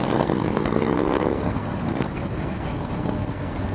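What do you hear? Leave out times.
Motorcycles riding in a group: the steady engine hum and road noise of a sport-touring bike under way.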